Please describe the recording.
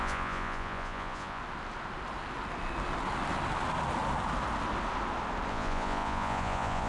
BG SaSc Car Passes Cobble Street Road Medium Speed Berlin
Car Passes Cobble Street Road Medium Speed Berlin
Berlin, Car, Cobble, Medium, Passes, Road, Speed, Street